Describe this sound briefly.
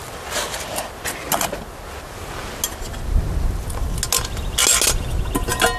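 Metal camp cookware and utensils clinking and knocking as they are handled: a scattered, irregular run of sharp clinks.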